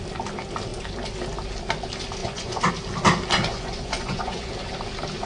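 Rice and water simmering in an aluminium pot, bubbling faintly, with a few soft plops and taps as green chillies are dropped in, over a steady low hum.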